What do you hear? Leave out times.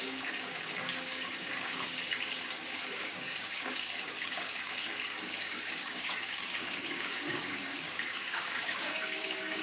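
Water running steadily from a bathtub tap into a partly filled tub.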